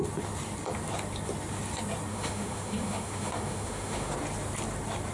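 Hand sewing with needle and thread through felt while tying off the thread with small stitches in place: a few faint, sharp clicks at irregular intervals, roughly one a second, as the needle is worked through and the thread pulled.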